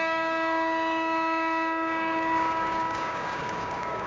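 Ice-hockey arena horn sounding one long steady blast of about three seconds, cutting in suddenly over the crowd noise, typical of the horn that ends a period.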